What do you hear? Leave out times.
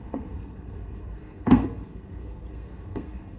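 Spatula folding flour into thick cookie dough in a metal mixing bowl: soft scraping and rubbing, with a few light knocks against the bowl.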